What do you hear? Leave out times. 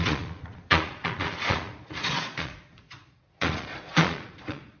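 Metal casting gear being handled.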